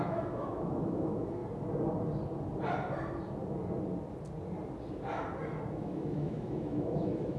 Braddock Street Backyard - Thursday afternoon in North Philadelphia
Recorded w/ Sound Devices MixPre-6 w/ Studio Projects C-4 Small Diaphragm Stereo Pair Microphones in a Philadelphia backyard at 4:30 pm on Thursday afternoon.
Pennsylvania, United States of America, 26 March, 16:40